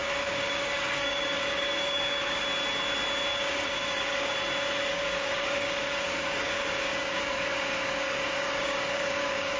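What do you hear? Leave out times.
Table saw switched on.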